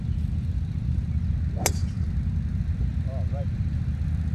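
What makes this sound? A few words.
golf club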